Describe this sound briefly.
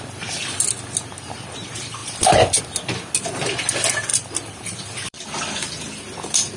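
Metal tongs clinking and knocking against a metal cooking pot as boiled corn cobs are lifted out. There are a handful of sharp clinks spread through.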